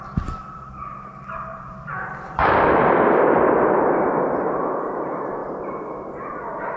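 Hunting hounds baying, and a single gunshot about two and a half seconds in whose report rolls and fades away over several seconds.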